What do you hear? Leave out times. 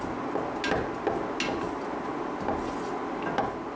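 Chopped onion, shallots, garlic and ginger sizzling in oil in a metal pan.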